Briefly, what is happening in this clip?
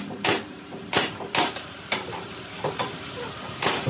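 Pneumatic nail gun firing a string of sharp shots into the wooden cabinet panels.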